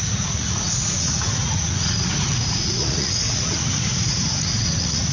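Outdoor ambience: a steady high-pitched insect drone over a low background rumble.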